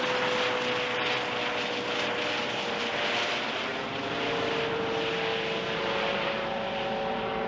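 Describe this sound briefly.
Airbus EC135 twin-turbine medical helicopter taking off and climbing away overhead: steady turbine whine over loud rotor noise.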